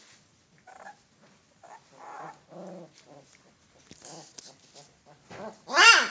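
Alaskan malamute puppies play-fighting, giving short growls and whines, then one loud high yelp about six seconds in.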